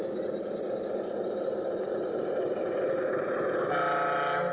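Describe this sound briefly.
Radio-controlled trucks' sound modules playing a running diesel engine.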